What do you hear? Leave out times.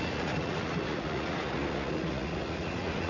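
Double-stack intermodal freight cars rolling past: the steady noise of steel wheels running on rail.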